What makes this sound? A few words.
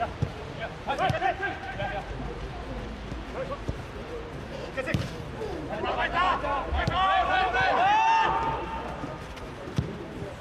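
football players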